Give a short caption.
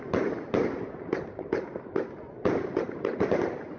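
Many aerial fireworks going off at once.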